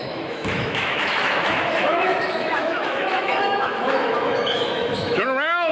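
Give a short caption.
Basketball game sounds in a gymnasium: many voices of spectators and players calling over one another, with the ball bouncing on the hardwood floor as play moves up the court.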